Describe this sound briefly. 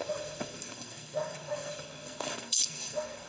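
Light metallic clicks and clinks from sewing machine parts and tools being handled on a Singer portable sewing machine during cleaning.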